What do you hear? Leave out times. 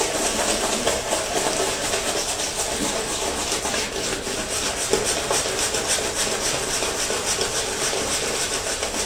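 Shaving brush working shave-soap lather on the face: a faint, steady bristly rubbing as the brush is swirled over cheeks and neck.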